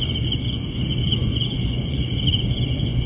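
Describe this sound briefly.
Crickets trilling continuously: several insects at different pitches overlapping into a steady, faint night chorus, with a low rumble underneath.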